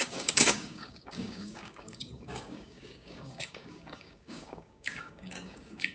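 A person slurping a mouthful of noodles, loudest just under half a second in, then chewing them with wet mouth smacks and a few light clicks.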